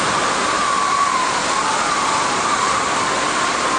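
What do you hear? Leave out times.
A siren holding one slowly wavering pitch over a steady hiss of noise.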